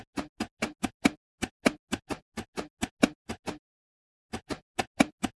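Keys of a simulated Enigma I cipher machine pressed one after another, a quick run of sharp mechanical clicks about four a second, each keystroke enciphering one letter of the plaintext. The clicks stop briefly about three and a half seconds in, then carry on.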